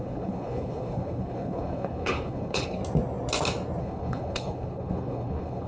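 About six sharp clicks from handling a Daiwa Sealine 30SHA conventional casting reel while its left side plate is being worked free, bunched between about two and five seconds in, over faint room tone.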